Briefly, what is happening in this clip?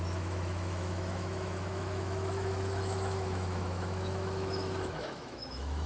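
Diesel engine of a heavy earthmoving machine running steadily.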